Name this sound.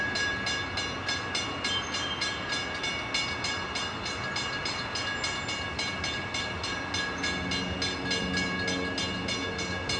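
crossing bell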